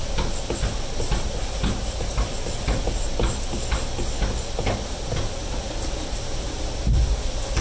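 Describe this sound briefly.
Apple Pencil tip tapping and sliding on an iPad Pro's glass screen while sketching: quiet, irregular light ticks.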